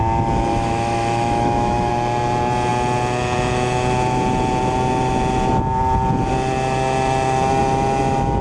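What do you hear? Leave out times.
49cc two-stroke mini cross engine running at high, steady revs under way, its pitch creeping slowly upward.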